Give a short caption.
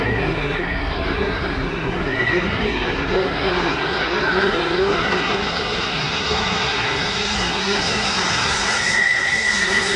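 Boeing 767-400ER's twin turbofan engines on landing approach.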